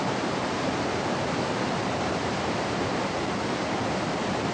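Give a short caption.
Steady rushing of flowing river water, an even hiss that doesn't change.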